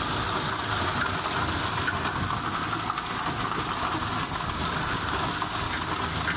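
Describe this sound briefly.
Tractor engine running steadily under load, driving a Kellfri WKL180 flail mower through its PTO shaft, the flails shredding brush and grass. The sound is a steady, even mechanical noise throughout.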